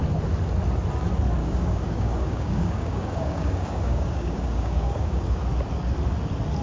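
Steady outdoor ambience by a busy pool: a continuous rush of noise with a strong low rumble, like wind buffeting the microphone, and faint distant chatter of people.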